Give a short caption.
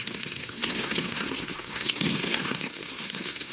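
Water pouring steadily from an outdoor tap, splashing onto a drain and over a smartphone held in the stream.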